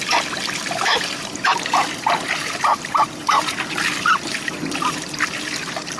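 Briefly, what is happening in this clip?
Water trickling from a plastic pipe into a metal basin and spilling over its rim, with frequent short splashes and plops as water is scooped and sloshed over a baby monkey being bathed.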